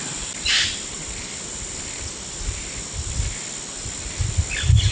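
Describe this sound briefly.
Steady, high-pitched drone of insects.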